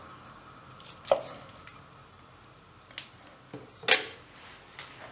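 Wooden spoon stirring thick tomato sauce in a ceramic pot, with a few sharp knocks of the spoon; the loudest comes about three and a half seconds in.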